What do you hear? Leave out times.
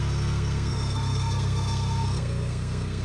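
An engine running steadily at an even, deep pitch.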